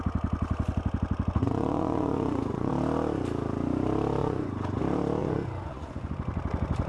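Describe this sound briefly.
Honda CRF 250F single-cylinder four-stroke dirt bike engine, heard close up from on the bike, revving up and down again and again as it is ridden over a rough trail. Knocks and clatter from the bike over the ground come through.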